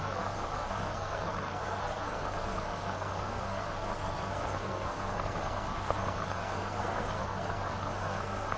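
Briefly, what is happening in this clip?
Steady hiss and crackle of an old optical film soundtrack, with a constant low hum underneath.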